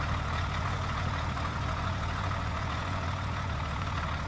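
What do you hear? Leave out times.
Heavy engine of an old crawler tractor running steadily under a chain pull.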